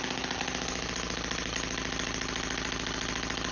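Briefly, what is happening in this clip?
Eachine ET5 miniature single-cylinder OHV four-stroke petrol engine running fast with a rapid firing beat, freshly started and still being tuned at its carburettor fuel screw.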